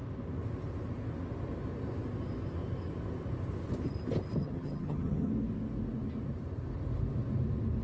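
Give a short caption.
A Daihatsu Terios's 1.5-litre four-cylinder engine and road noise heard from inside the cabin as it climbs a steep lane in first gear.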